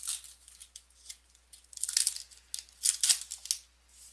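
Foil trading-card pack wrapper being torn open and crinkled by hand, in three short bursts, the loudest about two and three seconds in.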